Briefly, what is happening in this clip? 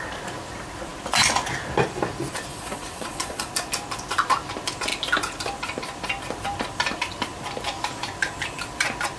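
Kitchen utensils clicking and knocking against a dish.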